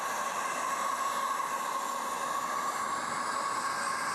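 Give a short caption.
JetCat P-120 SE model gas turbine in an RC F-5E Tiger II jet, running steadily on the ground.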